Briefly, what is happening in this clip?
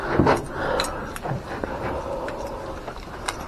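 Low background noise with a few faint, scattered clicks and light knocks.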